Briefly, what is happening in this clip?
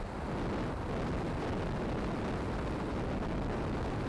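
Motorcycle riding at road speed: a steady, loud rush of wind on a helmet-mounted camera's microphone, with the engine running underneath.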